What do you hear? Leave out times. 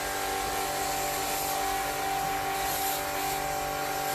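Electric pressure washer running steadily, its pump motor whining at one fixed pitch under the hiss of the water jet spraying an air-conditioner condenser coil. It starts suddenly as the trigger is pulled.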